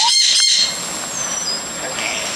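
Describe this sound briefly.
Duyvenbode's lorikeets chattering.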